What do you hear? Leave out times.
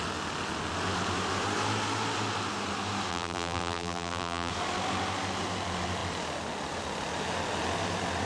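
The twelve 10 cc O.S. model engines of a 1:10 scale Dornier Do X RC flying boat running together on the ground as a steady, loud drone.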